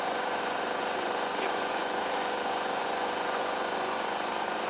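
An engine running steadily at an unchanging speed.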